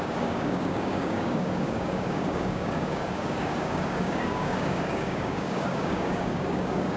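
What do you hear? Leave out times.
Steady rushing noise of wind and waves by the sea, with a low steady hum underneath.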